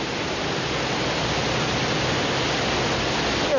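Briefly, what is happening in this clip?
Water pouring over a low-head dam spillway, a steady loud rush.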